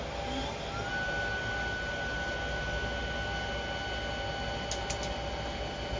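Sky-Watcher EQ6R Pro equatorial mount slewing under motor drive: a steady whine from the stepper motors that rises in pitch about half a second in as the slew speeds up, then holds.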